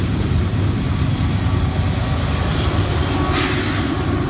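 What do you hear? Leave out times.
Freight cars of a long mixed freight train rolling past close by: a steady rumble of steel wheels on rail with clickety-clack over the rail joints.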